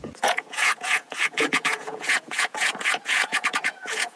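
Quick, irregular rubbing strokes of long hair being brushed and handled close to the microphone, about four a second, hurried by sped-up footage.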